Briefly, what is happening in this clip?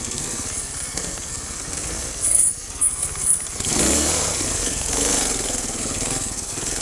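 Trial motorcycle engine running under the rider on a rough trail, its pitch rising and falling as the throttle is opened and closed.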